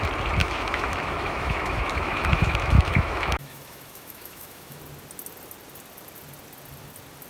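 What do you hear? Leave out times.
Storm wind buffeting the microphone.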